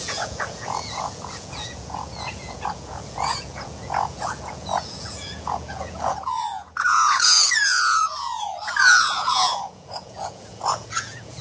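Australian magpie calling. A series of short repeated notes over a low background rumble, then from about halfway a loud run of warbling, gliding notes that mostly fall in pitch.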